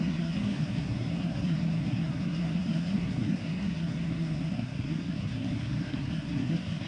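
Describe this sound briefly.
ISEKI rice combine harvester running while it cuts through the paddy: a steady drone of engine and machinery that slowly fades as the machine moves away.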